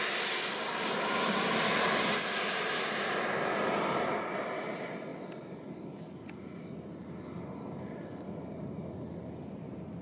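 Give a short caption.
Small turbine engine of a radio-controlled model jet running while it taxis, a high whistle gliding up and down with the throttle over a rushing exhaust noise.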